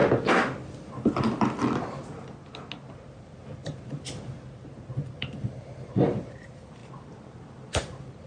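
Clicks and knocks of metal parts handled while a chamber of an 1860 Colt percussion revolver is loaded with a brass powder flask, a round ball and the gun's loading lever. The loudest clicks come about a quarter to two-thirds of half a second in, with a duller knock later and a sharp click near the end.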